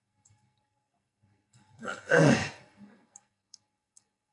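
One short, throaty vocal sound from a person about two seconds in, lasting about a second and as loud as the speech around it. Otherwise near quiet, with a few faint clicks.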